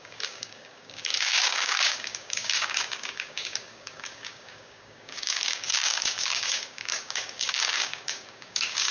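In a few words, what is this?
plastic packaging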